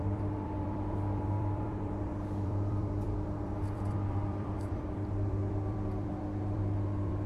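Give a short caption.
Inside the carriage of a Transperth A-series electric multiple-unit train in motion: a steady low hum with a faint running noise and a few light ticks.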